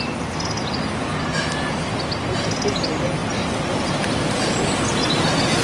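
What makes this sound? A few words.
steam locomotive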